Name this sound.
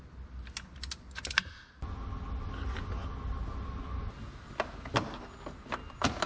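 hand tools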